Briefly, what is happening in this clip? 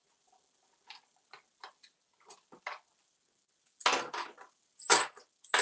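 African grey parrot rummaging with its beak in a plastic toy money tray, clicking and rattling the play coins.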